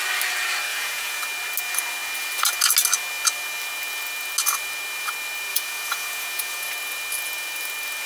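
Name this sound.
plastic parts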